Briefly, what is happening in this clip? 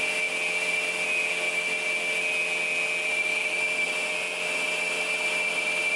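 PAUL K3U800 shaft multi-rip saw running steadily, its gang of blades and feed rollers spinning: a constant high whine over a lower mechanical hum.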